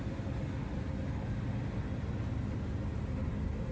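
Bus engine running steadily, heard from inside the front of the cabin, with a steady hiss of rain and tyres on the wet road.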